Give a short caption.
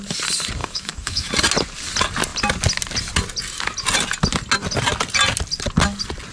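Metal spade chopping into and prying up dry, cracked pond-bed mud: an irregular series of sharp knocks and scrapes as the blade strikes the baked clay and clods break loose.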